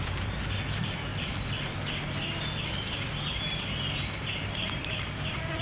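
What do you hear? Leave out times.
A guinea pig chewing grass with faint, soft crunching clicks. Behind it, a steady chorus of insects chirps in rapid, even pulses.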